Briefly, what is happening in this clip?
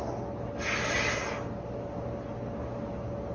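Four heavy, rushing breaths.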